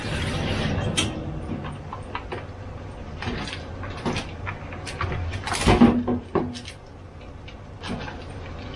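Kitchen clean-up sounds: plastic packaging and wrappers being handled and set down on a stainless-steel counter beside the sink, a string of light clicks, rustles and knocks, the loudest knock about six seconds in.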